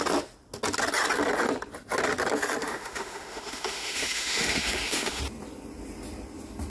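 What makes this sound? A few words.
snow shovel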